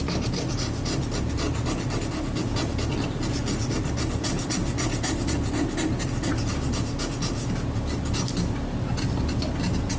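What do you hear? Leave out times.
Back edge of a scalpel scraping old dried adhesive off the oxidized aluminium body casting of a Kodak Retina IIIS camera: a steady run of short, quick scraping strokes.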